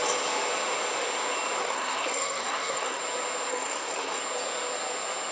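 ÖBB Talent electric multiple unit running away along the track, its rolling noise fading to a steady, even hiss as it recedes.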